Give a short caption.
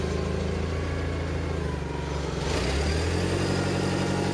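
Propane-fuelled Caterpillar forklift engine running steadily, its speed rising and falling a few times as the hydraulic mast lifts the bin of grape must.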